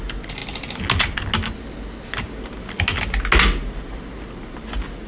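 Typing on a computer keyboard: scattered keystrokes, with one louder click about three seconds in.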